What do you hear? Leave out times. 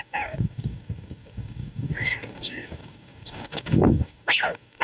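Quail and small birds calling in short, repeated notes, some in quick runs, with higher chirps in between, over scattered low thumps.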